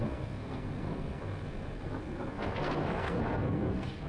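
Wind rushing over the microphone of a motorcycle riding at road speed, with the steady low drone of the 2005 Suzuki GSX-R1000's engine underneath. The rushing swells louder about two and a half seconds in.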